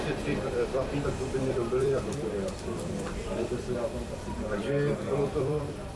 Restaurant at the railway station Bubeneč
When you get off from the train in the railway station in Bubeneč, you have to pass around classic Nádražka pub with small garden. It is very popular not only for passengers waiting for the train because of very small prices. Pubs called Nádražka like this one, became certain local colour of small railway station in all over the Prague. Passenger and goods trains constantly passing around, create forced pauses in never ending conversations of local barflies. Just innkeeper never calm down.